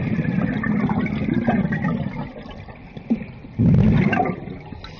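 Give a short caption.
Water sounds heard underwater through a camera housing in spring water.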